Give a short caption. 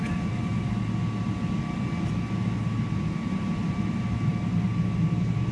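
Cabin noise inside a Boeing 777-300ER taxiing, its GE90 engines giving a steady low rumble with a faint high whine.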